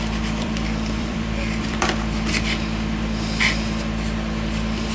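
A fork clicking and scraping on a plate while eating, faint over a low steady hum: one sharp click about two seconds in, then a couple of softer scrapes a little later.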